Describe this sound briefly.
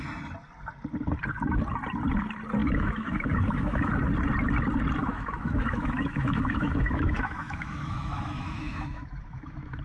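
Open-circuit scuba breathing heard underwater.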